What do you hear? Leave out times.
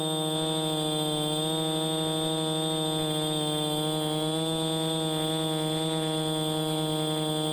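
Quadcopter's electric motors and propellers humming loudly, heard from the camera mounted on the craft.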